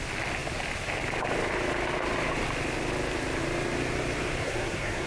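Yamaha NMAX scooter's single-cylinder engine running steadily under way, mixed with wind and road noise.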